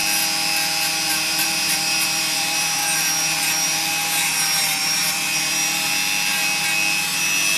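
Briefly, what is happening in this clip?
Small high-speed rotary tool with a sanding drum sanding a laminated plywood saw handle. It makes a steady high motor whine whose pitch sags slightly now and then, over the rasp of the drum on the wood.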